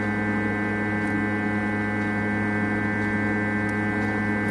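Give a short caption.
Steady electrical hum with several pitches stacked together, from a hot-air rework station running while it heats a phone board.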